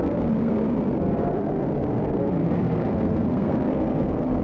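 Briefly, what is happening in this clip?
Nemesis, a Bolliger & Mabillard inverted steel roller coaster, running at speed: a loud, steady rush of wind and track noise heard from the front seat.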